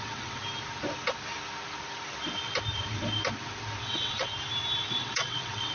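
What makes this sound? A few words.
keypad buttons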